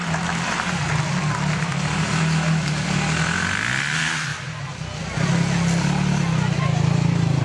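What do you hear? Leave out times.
Sport quad bike engine revving up and down repeatedly as the ATV is ridden around a sand bullring, with voices over it.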